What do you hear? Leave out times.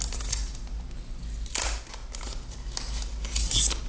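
Clear protective plastic film being peeled off a DJI Action 2 camera module, with light plastic handling: a few short, faint crackling peels and rustles.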